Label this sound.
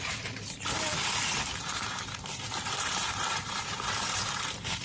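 card wrappers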